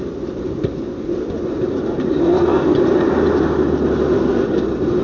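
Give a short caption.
Outdoor traffic noise from a motor vehicle passing nearby.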